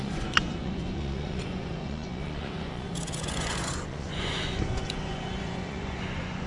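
Steady outdoor background with a constant low hum, like distant traffic, and a short rustle of handling about two and a half seconds in.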